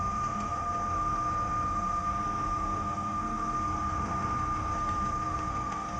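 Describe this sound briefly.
Homemade CNC machine's gantry being driven slowly along its unsupported rails by its drive motors.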